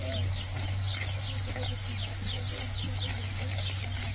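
Sheep grazing close by, cropping grass in quick irregular tears and chewing, with small birds chirping in short falling notes.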